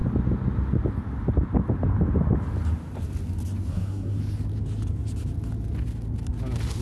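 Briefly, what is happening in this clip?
A car driving, heard from inside the cabin.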